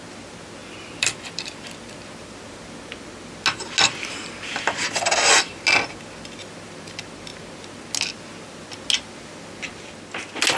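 Metal tweezers clicking and scraping on a phone motherboard as the rear camera connectors are unclipped: scattered small clicks, with a brief scratching rub about three and a half to five and a half seconds in. Near the end a heat gun starts blowing, a steady rushing noise that grows louder.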